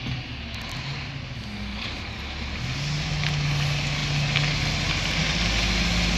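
Diesel engine of a Mack LE McNeilus rear-loader garbage truck running as the truck moves off, its low engine note growing louder about two and a half seconds in.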